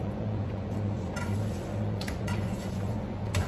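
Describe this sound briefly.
Steady low mechanical hum, a kitchen machine such as a fan or refrigeration unit, running throughout.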